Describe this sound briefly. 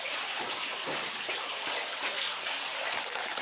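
Steady sound of running water.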